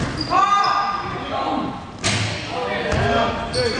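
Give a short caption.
Basketball game on a gym court: the ball bouncing on the floor and sneakers squeaking in short chirps.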